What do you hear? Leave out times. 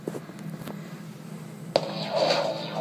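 Two quick mouse clicks.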